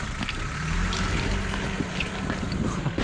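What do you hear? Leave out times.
Mitsubishi Pajero crawling in first gear at idle over river stones and through a shallow stream. A low, steady engine note rises and falls slightly, with scattered clicks of tyres on rock and a steady rush of splashing water.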